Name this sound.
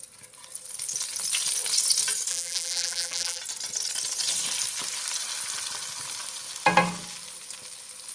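frying pan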